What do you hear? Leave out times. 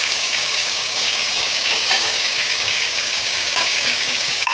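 A steady high hiss throughout, with a few light clicks and knocks of a plastic rice paddle against the pot and a plate as cooked rice is scooped out and served.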